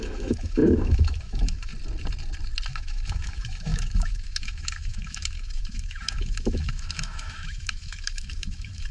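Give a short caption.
Underwater camera audio: a muffled low rumble and gurgling of water moving around the camera housing, with scattered clicks and ticks.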